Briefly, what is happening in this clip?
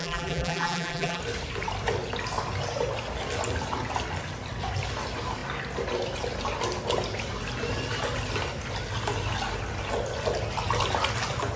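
Water diluted with concrete neutralizer being stirred by hand in a plastic bucket: continuous sloshing and swishing of the liquid, over a low background rumble.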